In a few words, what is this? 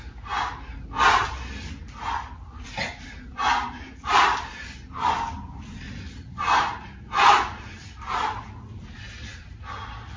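breathing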